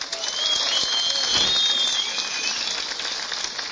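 An audience applauding, with a thin high whistling tone over the clapping from about half a second in until nearly three seconds in.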